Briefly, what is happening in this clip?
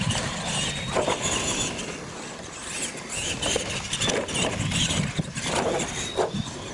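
Two radio-controlled monster trucks launching and racing on dirt, their electric motors and gears whining. The sound starts suddenly and surges unevenly as they run.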